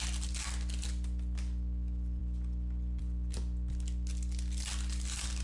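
Foil wrapper of a basketball trading-card pack being torn open and crinkled by hand, in two bouts: at the start and again about four and a half seconds in. A steady low hum runs underneath.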